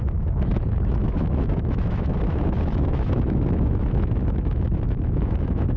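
Loud, steady wind buffeting the microphone of a moving Vespa scooter, a dense low rumble that covers any engine sound.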